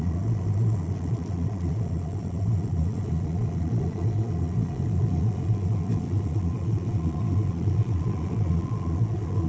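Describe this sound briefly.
Mercedes-Benz Actros 1853 truck running steadily at cruising speed, its diesel engine and rolling noise forming an even low rumble.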